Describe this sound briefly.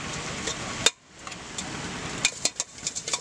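Steady street traffic with running engines, overlaid by many short clinks and knocks of a steel spoon and knife against steel bowls and pots.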